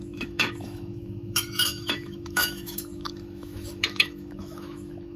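Spoons clinking and tapping against a stainless steel plate: a string of light, irregular clinks over a faint steady low hum.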